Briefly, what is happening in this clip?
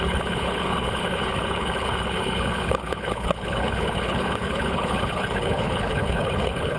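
AJS 650 CSR parallel-twin motorcycle engine running steadily while riding at low speed, heard close up from the tank.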